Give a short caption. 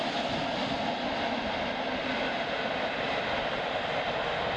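Freight train of open coal wagons rolling past on the rails with a steady running noise.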